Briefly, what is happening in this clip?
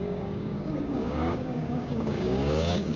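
Motorcycle engine revving up and down again and again.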